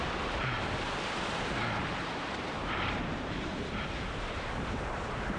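Ocean surf breaking and washing over a rock ledge: a loud, steady wash of white water.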